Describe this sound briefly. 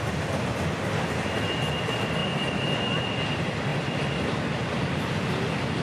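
Norfolk Southern intermodal freight cars rolling past, the wheels running with a steady rumble and a single high wheel-flange squeal from the curve.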